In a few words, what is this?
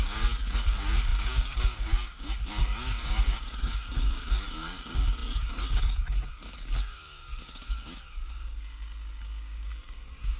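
dirt bike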